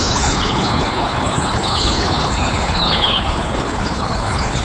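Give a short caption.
A steady background hiss with many short bird chirps scattered throughout.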